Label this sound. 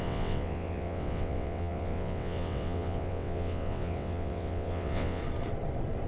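computer mouse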